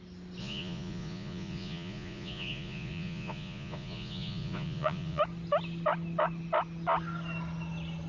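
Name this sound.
turkey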